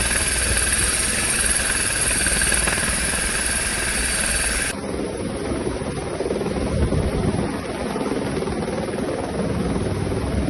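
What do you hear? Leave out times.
Navy helicopter in flight.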